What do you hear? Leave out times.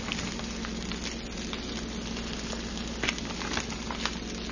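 Veggie burger patties sizzling in a nonstick frying pan: a steady frying hiss with scattered crackling pops.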